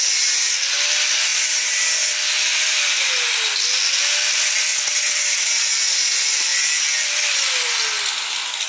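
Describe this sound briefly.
Ingco angle grinder cutting into the metal housing of a car's LPG gas filter.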